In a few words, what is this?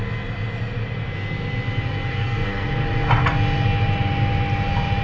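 ambient drone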